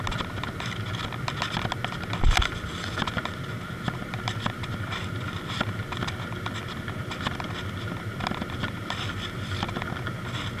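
Underwater sound picked up by a camera rig dragged over a sandy seabed: a faint steady hum with scattered small clicks, and one loud double knock about two seconds in.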